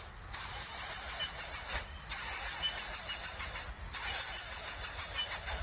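Coucal nestlings begging with a loud, steady hiss in stretches of about a second and a half, broken by short pauses.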